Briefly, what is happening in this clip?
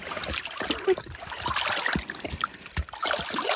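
Shallow lake water splashing and sloshing in small, irregular bursts as fish fillets are swished by hand to rinse them.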